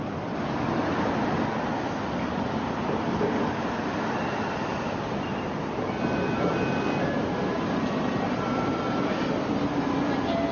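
Steady city road traffic noise, with people's voices mixed in.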